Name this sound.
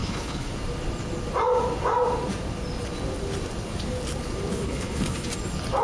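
dove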